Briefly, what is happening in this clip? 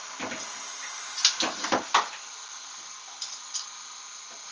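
Light clicks and knocks of hands handling the fuel pickup fittings on a plastic diesel tank.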